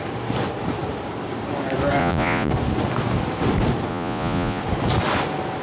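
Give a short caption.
Scattered metal knocks and clinks as a new disc brake rotor and hub is worked onto a truck's front spindle.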